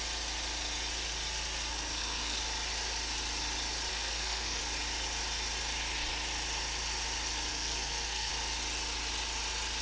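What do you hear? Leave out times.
High-pressure sewer jetter running steadily.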